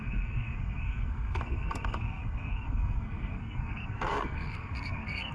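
Steady low outdoor rumble with a few sharp clicks, a brief rush of noise about three and a half seconds in, and near the end a quick run of about five short, evenly spaced animal calls.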